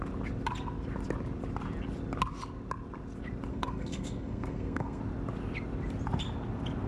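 Pickleball paddles striking the plastic ball during a doubles rally: a quick, irregular series of sharp pops over steady background noise.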